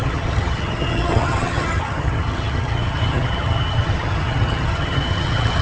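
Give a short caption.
FlyWing FW450 V2 electric RC helicopter flying 3D manoeuvres: its rotor and motor whine.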